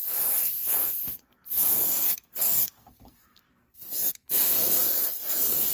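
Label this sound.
airbrush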